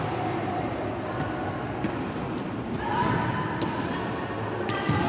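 Volleyball rally in a large, echoing gymnasium: a few sharp slaps of the ball being hit, over players' voices and the hall's constant hubbub.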